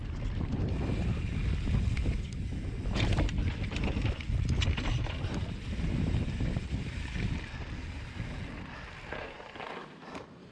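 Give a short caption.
Wind buffeting the microphone, mixed with the rumble and rattle of a mountain bike rolling fast down a dirt trail, with frequent short knocks from bumps.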